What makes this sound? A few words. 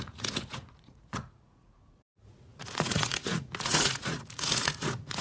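slime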